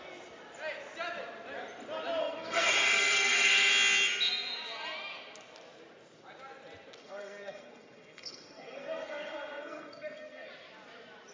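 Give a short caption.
Indoor basketball game in a gym hall: players' and spectators' voices echoing, with a ball bouncing on the hardwood.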